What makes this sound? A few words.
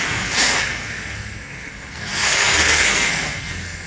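waves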